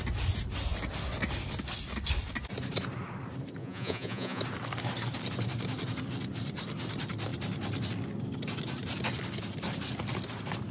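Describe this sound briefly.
Pressure-washer water jet hissing and spattering against the steel housing and frame of a Honda EW171 welder generator.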